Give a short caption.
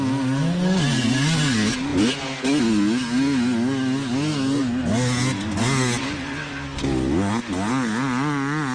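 Enduro dirt bike engine revving hard under load.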